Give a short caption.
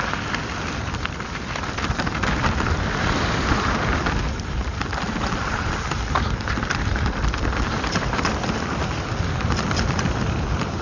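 Canyon Strive enduro mountain bike riding down a rocky trail: a continuous rushing clatter of tyres over stones and gravel, with frequent sharp knocks and rattles from the bike, rising and falling with the terrain.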